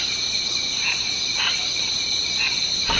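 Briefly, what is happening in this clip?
Night chorus of crickets and other insects: a steady, high-pitched trilling, with a few faint clicks over it.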